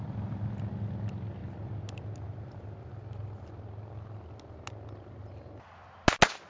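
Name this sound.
blank pistol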